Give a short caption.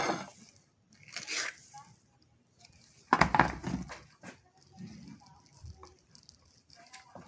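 Scattered knocks and scrapes of a knife and avocado slices being set onto a rice dome on a hard plate.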